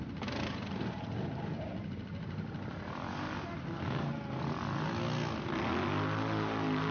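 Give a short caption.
Off-road vehicle engine revving up and down.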